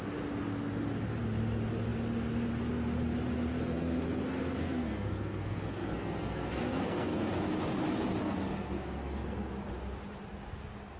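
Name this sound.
school bus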